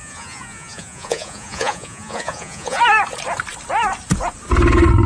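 Lioness giving a deep, rasping warning growl of about a second near the end, the loudest sound, at a scavenging jackal closing in on her kill. Before it come a few short, higher calls that rise and fall in pitch.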